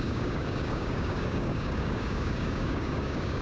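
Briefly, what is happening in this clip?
Bajaj Pulsar 220F motorcycle engine running steadily while riding, its pitch drifting slowly up and down, under a constant rush of wind and road noise.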